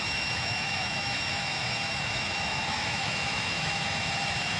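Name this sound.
jet engine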